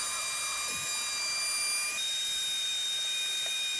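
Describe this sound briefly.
A few faint light ticks.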